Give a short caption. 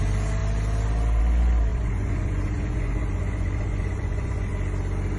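Kubota diesel engine of a Denyo portable air compressor running steadily.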